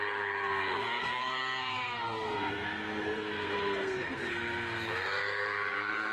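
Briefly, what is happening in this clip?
Calves mooing (bawling) again and again, one call hard on another and often overlapping, from several animals at once.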